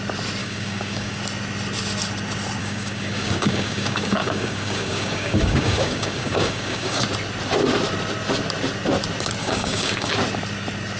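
Scattered light taps, rustles and knocks from a kitten moving about a cluttered computer desk, with a soft low thump about five and a half seconds in, over a faint steady hum.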